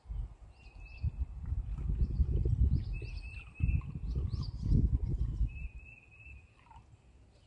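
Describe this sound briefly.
Wind gusting on the microphone.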